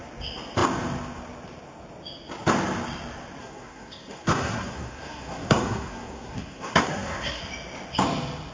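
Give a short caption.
Squash rally.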